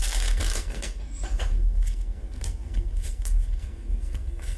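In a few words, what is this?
booster pack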